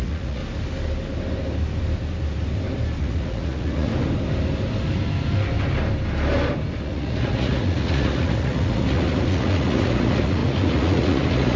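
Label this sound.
ferry engine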